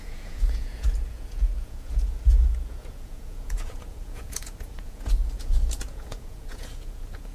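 Hands handling trading cards on a tabletop: scattered soft thumps against the table, the loudest about two seconds in, with a few light clicks.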